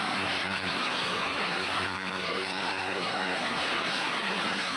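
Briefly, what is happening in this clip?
A de Havilland Canada DHC-6-300 Twin Otter's two Pratt & Whitney PT6A turboprops running steadily as it taxis: an even propeller drone under turbine hiss.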